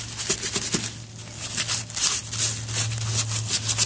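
A cloth rubbing over a small plastic outboard water pump housing in quick, irregular wiping strokes, over a low steady hum.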